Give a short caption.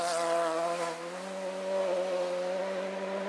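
Rally cars at speed on a forest stage, one after another, engines revving hard and rising and falling in pitch through the gears. The sound changes abruptly a few times as one car gives way to the next.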